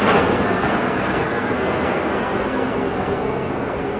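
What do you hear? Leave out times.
Container freight train rolling past: a steady rumble of steel wheels on the rails.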